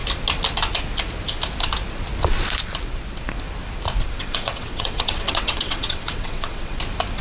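Computer keyboard keys clicking in irregular quick runs as a command is typed.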